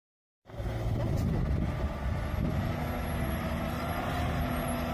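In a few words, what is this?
truck engine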